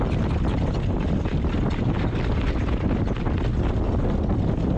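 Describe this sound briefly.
Steady wind rushing over the microphone of a camera riding on a moving harness-racing jog cart, with a constant patter of small clicks and rattles from the cart and the horse's hooves on the dirt track.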